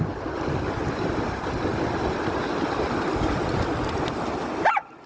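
Steady rushing noise of wind buffeting the microphone, mixed with a shallow river running over stones. It cuts off abruptly about four and a half seconds in and is followed by two short, high calls.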